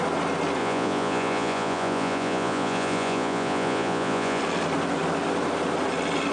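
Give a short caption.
Frick 00 circular sawmill running: a steady mechanical drone of the power unit, spinning blade and carriage.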